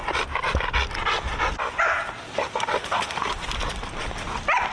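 A dog barking in a rapid, excited run, with a high pitched yelp near the end.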